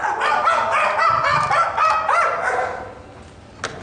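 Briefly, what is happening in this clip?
A monkey calling excitedly.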